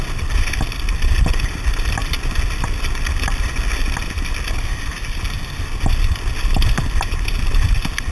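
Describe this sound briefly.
Downhill mountain bike with a dual-crown fork rattling over a loose, stony track, with a constant low rumble, many sharp knocks and clatters from stones and the bike, and wind buffeting the microphone.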